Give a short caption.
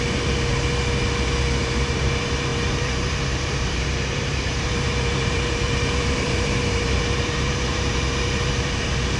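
1961 Piper Colt's four-cylinder Lycoming O-235 engine and propeller running steadily in flight, heard inside the cabin: a loud, even drone with a constant whine on top.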